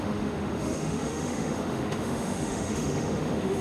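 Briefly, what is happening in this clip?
Steady low rumble that grows slightly louder, with a few brief high-pitched squeals on top and faint ticks now and then.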